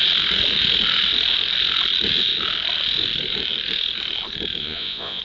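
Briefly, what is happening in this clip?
Night chorus of frogs croaking by a ditch.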